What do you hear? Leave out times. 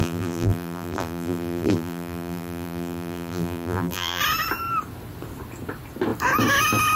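Oriental kittens meowing.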